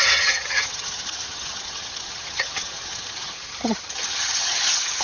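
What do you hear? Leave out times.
Dried fish curry sizzling and frying in an iron wok over a wood fire, with a steel spoon clicking and scraping against the pan as it is stirred.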